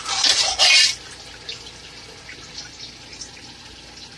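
Boiled beef pieces and yakhni broth splashing off a ladle into a metal cooking pot, a few splashes in the first second, then faint drips.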